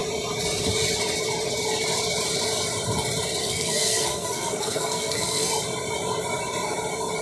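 A steady machine hum, with light rattling and scraping from hands working down beside the radiator in a car's engine bay.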